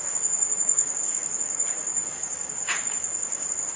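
An insect's high, steady chirring trill, pulsing rapidly without a break, with one light tap about three seconds in.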